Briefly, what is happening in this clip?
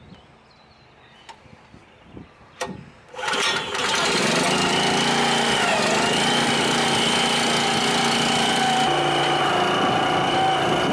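Small single-cylinder petrol engine powering a cable drum trailer's hydraulic unit: a few clicks.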